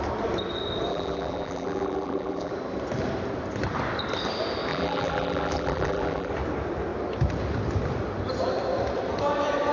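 Futsal ball being kicked and bouncing on a sports-hall floor, with short high squeaks of shoes on the court and players calling out, all echoing in the hall. One knock stands out, louder than the rest, about three-quarters of the way through.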